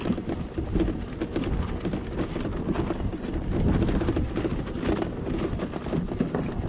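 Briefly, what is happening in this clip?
HECHT 59399 ARMY electric ATV riding over rough, bumpy ground: a steady low rumble of tyres and running gear with frequent short knocks and rattles.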